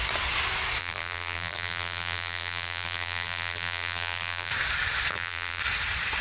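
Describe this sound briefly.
Frog pieces sizzling as they are stir-fried in a metal wok, with a wooden spatula scraping and knocking against the pan in quick strokes.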